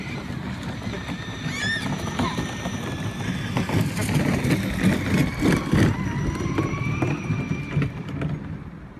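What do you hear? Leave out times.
Electric RC truck's brushless motor whining as it pulls a wagon along the sidewalk, its pitch rising and falling with the throttle, over a clatter of clicks and rattles.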